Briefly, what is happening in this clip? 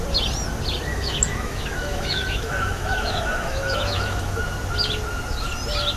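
Wild birds calling.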